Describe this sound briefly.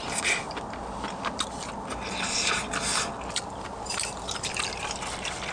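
Chopsticks clicking and scraping against a stainless steel bowl while eating.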